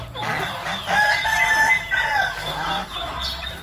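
A rooster crowing once, a held call of about a second that starts about a second in and falls away at the end, among other chickens' calls.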